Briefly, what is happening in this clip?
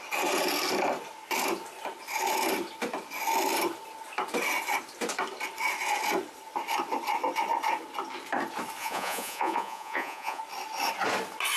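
Hand tools working an oak spoon handle.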